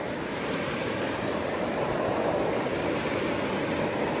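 Steady rush of flowing river water, a little louder from about two seconds in.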